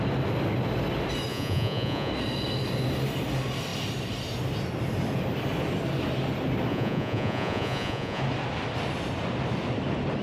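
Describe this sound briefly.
Freight train of autorack cars rolling past close by: a loud, steady noise of steel wheels on rail.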